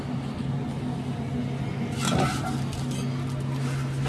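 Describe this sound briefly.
Steel exhaust pipe being handled and fitted under a van.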